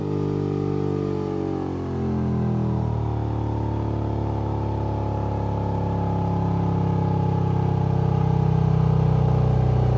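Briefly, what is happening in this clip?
Harley-Davidson Milwaukee-Eight V-twin with a Rocket 474 cam and a louvered-baffle 2-into-2 exhaust, running on a dyno.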